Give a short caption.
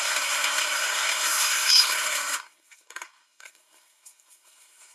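Drill press running and boring into a strip of reddish hardwood.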